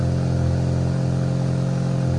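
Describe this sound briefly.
Volkswagen Passat 1.8 TSI turbocharged four-cylinder idling steadily just after a cold start, heard through an exhaust with the rear muffler deleted.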